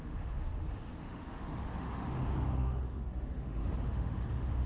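Steady road traffic noise with a heavy low rumble.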